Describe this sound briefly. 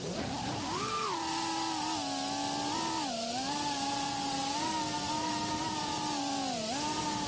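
Three-inch FPV quadcopter's brushless motors and propellers whining in flight, the pitch rising and falling with the throttle.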